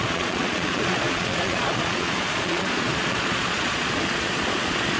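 Water rushing down a low concrete spillway into a shallow stream: a steady, even rushing noise.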